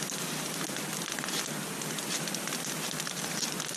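Knife blade paring a small cedar-wood fork with light strokes: short, irregular scraping clicks, with a quick cluster of them near the end.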